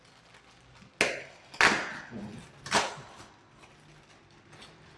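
Clear plastic packaging of a network wall face plate being handled and opened by hand: light crinkling, with three sharp, louder crackles about one, one and a half and two and a half seconds in.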